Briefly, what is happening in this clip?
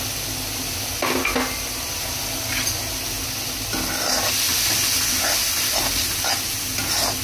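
Food sizzling in a hot pan on the stove, with a steady hiss.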